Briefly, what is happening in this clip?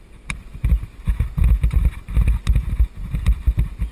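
Mountain bike riding over a dirt singletrack, picked up by a camera mounted on the bike: an uneven low rumble of trail bumps and wind on the microphone, with frequent sharp clicks and rattles from the bike.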